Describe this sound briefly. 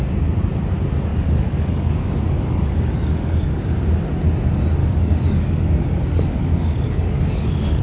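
Outdoor background: a steady low rumble like distant traffic or wind, with small birds chirping now and then.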